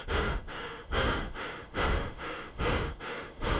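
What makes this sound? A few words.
breathing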